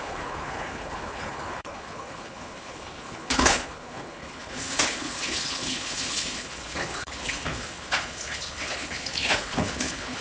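Kitchen tap running into a stainless steel sink as tomatoes are rinsed under it by hand, with several knocks and clunks, the loudest about three and a half seconds in.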